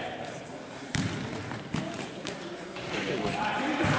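A basketball bouncing on a sports-hall court: two sharp knocks about a second and two seconds in, under distant shouting from players.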